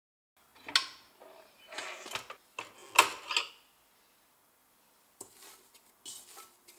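Metal and plastic clatter from a stand mixer being taken apart: the splash guard and dough hook knock and clink against the stainless steel mixing bowl several times, with the mixer itself switched off. After a short pause come softer rubbing and knocking sounds as the dough is handled in the bowl.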